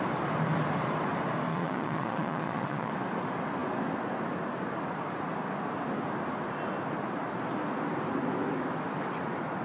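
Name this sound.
traffic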